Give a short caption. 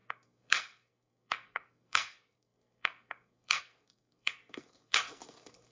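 A round hammerstone knapping the edge of a block of Onondaga chert.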